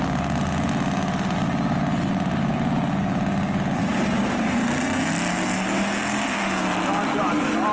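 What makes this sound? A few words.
car engine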